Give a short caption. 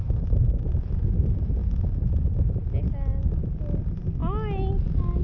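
Steady wind buffeting the camera microphone during a parasail flight, a continuous low rumble.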